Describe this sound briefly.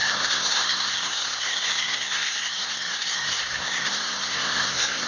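Ferrorama toy electric trains with D-51 steam-locomotive models running on plastic track: a steady rattling whir of small motors and wheels going over the rails.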